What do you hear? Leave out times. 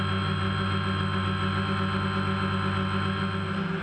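DJI Phantom quadcopter's motors and propellers running with a steady, loud buzz, recorded by the GoPro on the drone itself.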